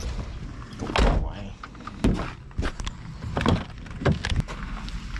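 Camper van doors being handled and pushed shut: four thumps, the loudest about a second in.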